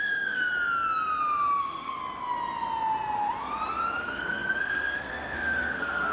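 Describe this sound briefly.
Fire engine siren sounding a slow wail.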